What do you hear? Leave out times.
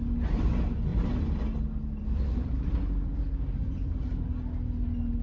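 Alexander Dennis Enviro 200 bus driving, heard from inside the saloon.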